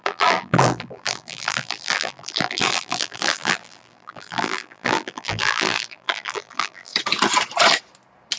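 Trading card packaging being handled and torn open: plastic wrapper crinkling and tearing, and cardboard rustling, in quick irregular bursts.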